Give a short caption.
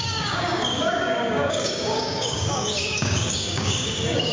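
Live game sound of indoor basketball: a ball bouncing on a hardwood gym floor as players dribble, with players' voices calling out.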